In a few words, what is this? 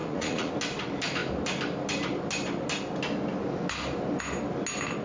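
hammer on anvil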